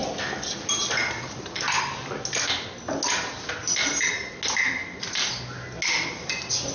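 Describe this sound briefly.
Children striking the bars of Orff xylophones and a metallophone with mallets.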